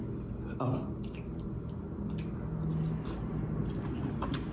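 Close-up mouth sounds of eating spaghetti: wet chewing and slurping clicks, with one short, loud smack about a second in.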